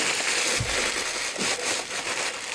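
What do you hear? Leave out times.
White packaging crinkling and rustling as a new Stanley vacuum flask is unwrapped by hand.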